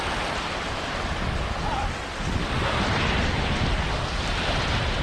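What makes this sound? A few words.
ocean waves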